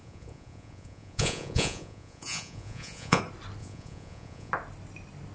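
Chef's knife knocking and scraping against a wooden cutting board while garlic cloves are handled: about half a dozen separate clacks and a short scrape, the loudest about three seconds in, over a faint low hum.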